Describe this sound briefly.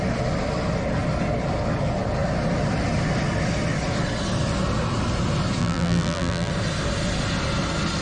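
High-pressure drain jetter running, with water jetting through the drain line.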